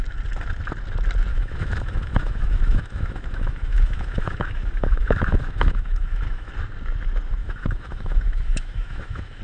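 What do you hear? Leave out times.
Mountain bike rolling over a gravel and stone dirt road: a steady rumble of tyres on gravel and wind buffeting the microphone, broken by frequent knocks and rattles as the wheels hit stones.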